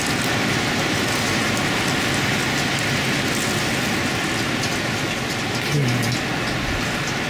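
Steady, even hiss of outdoor background noise, with a brief spoken word near the end.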